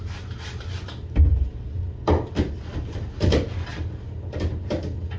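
Things being handled and set down on a bathroom vanity counter with a plastic basket: a series of knocks, clunks and rubs, the loudest a dull thud about one and a half seconds in.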